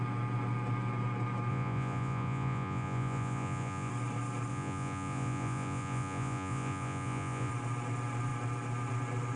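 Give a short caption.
Logan 2955V variable-speed metal lathe running under power, turning a metal workpiece while a carbide insert tool takes a cut. A steady hum from the motor and drive, with a hiss over it.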